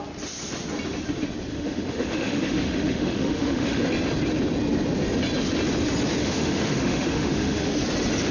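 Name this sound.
freight train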